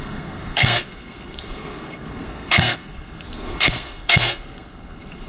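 Four single shots from an electric airsoft DMR, a Delta Armory AR-15 Alpha by EPES Custom Works, each short and sharp. The first comes about a second in, the second about two seconds later, and the last two close together.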